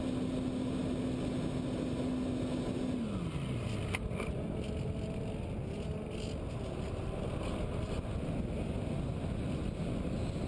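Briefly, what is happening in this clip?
Wind rushing over the Radian motor glider's onboard camera.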